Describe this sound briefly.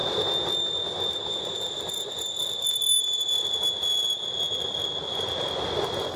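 Freight train of covered hopper cars rolling past, with steady wheel-on-rail noise. Drawn-out wheel squeal tones ride over it.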